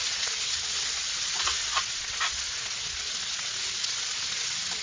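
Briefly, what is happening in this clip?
Beef short ribs sizzling on a hot iron griddle plate, a steady fat-spitting hiss.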